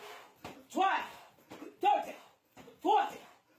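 Four short vocal calls, about one a second, keeping time with a medicine ball tossed back and forth, with light slaps of the ball being caught.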